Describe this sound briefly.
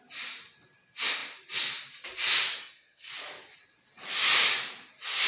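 Mosquito net panels being slid along an overhead ceiling rail like curtains.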